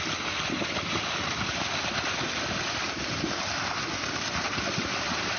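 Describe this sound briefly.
Concrete pump running steadily while wet concrete pours from the pump hose and splatters into a foundation trench.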